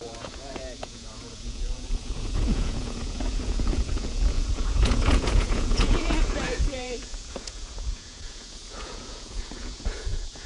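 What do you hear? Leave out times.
Mountain bike riding down a dirt singletrack, heard from a camera on the bike or rider.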